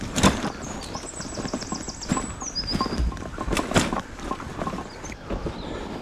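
Loaded bikepacking bike rolling down a rough, muddy woodland singletrack: tyres on mud and roots, with the bike and its bags rattling and knocking over bumps, a few knocks standing out sharply.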